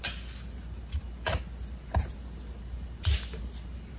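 Scattered sharp clicks and taps of a T27 Torx driver against the oiler screws and housing of an Echo CS-590 chainsaw as the screws are taken out, about four in all, the loudest a little past three seconds in.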